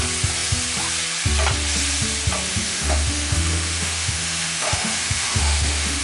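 Potatoes and spice paste sizzling in oil in a non-stick pan while a wooden spatula stirs and scrapes through them, with a short scrape or knock every second or so. The masala is being fried with a splash of water.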